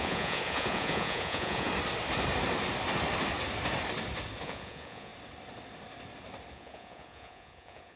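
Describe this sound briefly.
Japanese level-crossing warning bell ringing in a steady, repeating rhythm.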